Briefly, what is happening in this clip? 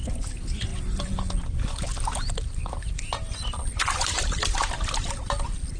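Shallow pond water splashing and sloshing as a hooked catfish thrashes at the surface and a man wades waist-deep.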